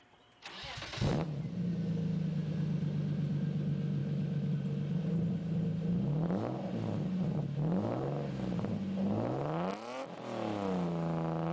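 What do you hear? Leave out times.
BMW E36 M3 straight-six breathing through a custom 3-inch stainless steel exhaust with a Burns Stainless muffler.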